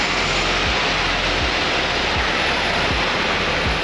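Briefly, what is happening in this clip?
Steady wash of city street noise.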